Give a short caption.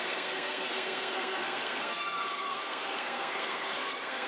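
Steam-powered sawmill's big circular ripsaw (head saw) running at the log carriage: a steady, loud mechanical din with a faint whine from the spinning blade.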